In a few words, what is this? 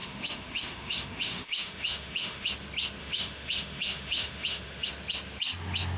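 bird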